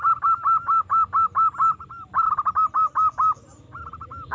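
Female zebra dove (perkutut) lure call: rapid runs of short, clipped cooing notes, about five a second, broken by brief pauses.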